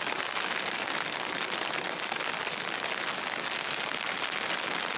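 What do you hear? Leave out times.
Steady rain, with many small drop ticks close to the microphone.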